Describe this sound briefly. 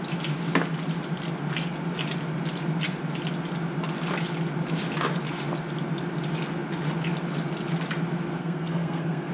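A spatula stirring and scraping macaroni and cheese in a disposable aluminium foil pan, over a steady low hum.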